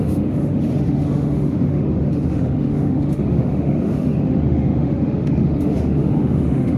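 Steady low rumble of supermarket background noise, with a few faint clicks and rustles of produce being handled.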